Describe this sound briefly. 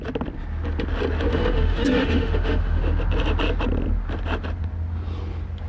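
Knocks, clicks and scraping of a camera being handled and set down on a wooden table.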